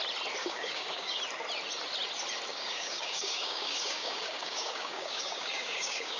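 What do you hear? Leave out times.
Stream water flowing and gurgling steadily.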